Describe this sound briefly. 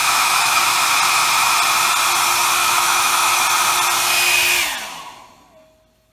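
A 1875-watt travel hair dryer blowing hot air steadily to shrink heat-shrink tubing over soldered wire joints.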